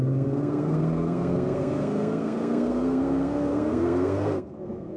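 Whipple-supercharged 2018 Mustang GT's 5.0 Coyote V8 making a wide-open-throttle pull in third gear from about 1800 RPM, heard from inside the cabin, its note climbing steadily in pitch. Near the end the engine sound drops away abruptly.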